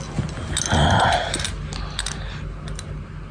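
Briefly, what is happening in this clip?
Handling noise as a person lies down holding a phone: scattered light clicks, jingles and rustles.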